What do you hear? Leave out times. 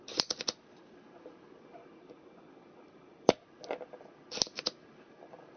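Spring-loaded desoldering pump being cocked and fired to suck molten solder off a circuit board's header pins: sharp plastic snaps and clicks.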